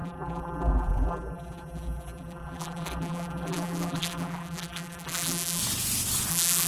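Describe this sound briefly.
High-pressure car-wash wand spraying water onto a car's body: a loud, rushing hiss that changes as the jet moves over the panels.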